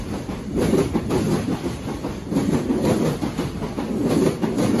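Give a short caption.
Container wagons of a freight train rolling past, steel wheels clattering over rail joints in a steady repeating rhythm.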